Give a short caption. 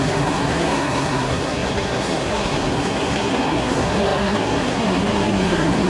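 Freight train cars rolling past close by: a steady, loud rumble and clatter of steel wheels on the rails that holds even throughout.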